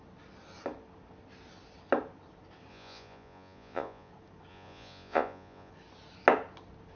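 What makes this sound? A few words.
knife chopping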